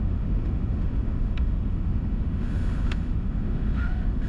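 Steady low rumble of an Airbus A380's engines and airflow heard inside the economy cabin on the approach, with a couple of faint clicks.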